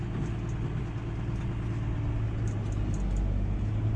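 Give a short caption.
Valtra tractor's diesel engine running steadily, heard from inside the cab as the tractor drives over the silage clamp to pack it down.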